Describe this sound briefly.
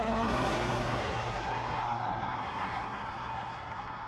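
Jet engine noise from an Icelandair Boeing 757 taxiing.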